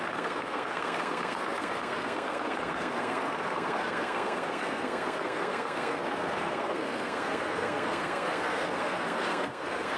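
Steady, even rushing noise on the open deck of a warship under way at sea, with no distinct events; it dips briefly about nine and a half seconds in.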